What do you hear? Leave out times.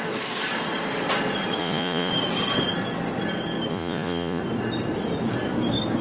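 NJ Transit Multilevel bilevel commuter coaches rolling past at close range, their wheels squealing with thin high tones over a steady rumble.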